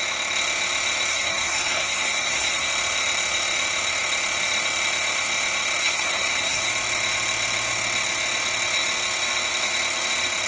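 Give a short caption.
A steady, unchanging machine-like hum with constant high-pitched tones running through it; no hammer strikes.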